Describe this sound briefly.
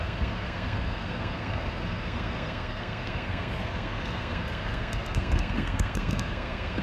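Typing on a computer keyboard.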